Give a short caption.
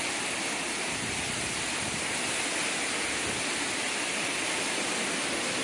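Mountain waterfall plunging down a cliff face: a steady, dense rush of falling water and spray that grows gradually louder as it is approached.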